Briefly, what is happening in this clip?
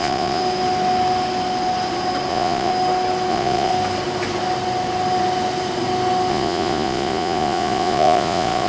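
A WPC plastic profile extrusion line running.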